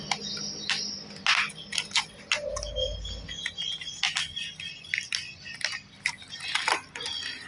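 Foil soft-lure pouch being slit open with a blade and its clear plastic tray handled: a dozen or so irregular sharp crinkles and plastic clicks.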